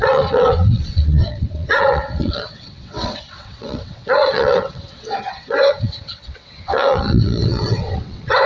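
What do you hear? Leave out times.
A hunting dog baying at a stuffed bear decoy on a cart.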